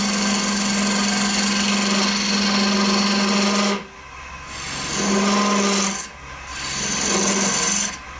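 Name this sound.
wood lathe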